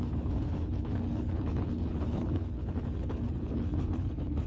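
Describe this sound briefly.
Boat engine running steadily under way, a constant low drone, with wind rushing across the microphone.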